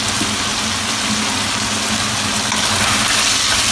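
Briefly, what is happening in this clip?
Pieces of pargit (boneless chicken thigh) sizzling in a stainless steel frying pan, with a wooden spoon knocking against the pan now and then.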